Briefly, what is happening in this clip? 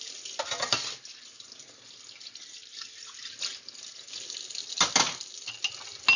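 Tap water running into a stainless-steel kitchen sink as dishes are washed and rinsed by hand.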